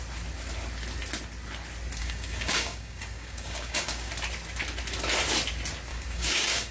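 Clear plastic packaging crinkling and rustling in short bursts as a gift is unwrapped by hand, loudest about two and a half seconds in and again near the end.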